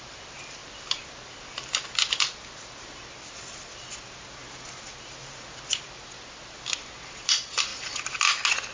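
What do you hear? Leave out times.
Small plastic makeup compacts being handled and snapped open and shut: scattered sharp plastic clicks and taps.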